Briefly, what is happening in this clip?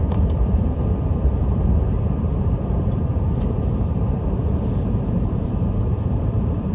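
Cabin rumble of an E5 series Shinkansen slowing into a station.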